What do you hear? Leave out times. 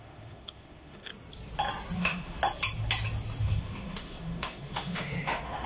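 Kitchen utensils clinking and tapping against a metal pot.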